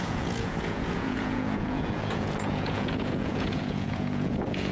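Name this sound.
diesel engine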